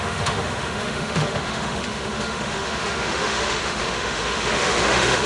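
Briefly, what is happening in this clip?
Heavy earthmoving machinery working: a steady low engine rumble with repeated irregular metal clanks and knocks over it.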